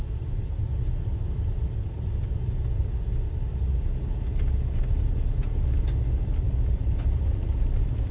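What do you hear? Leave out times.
Car driving on an unpaved dirt road: a steady low rumble of tyres and engine, with occasional clicks of loose stones.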